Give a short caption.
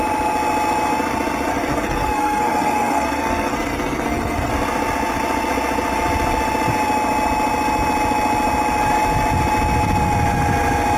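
Electric hydraulic pump of a radio-controlled miniature CAT 320 excavator whining steadily.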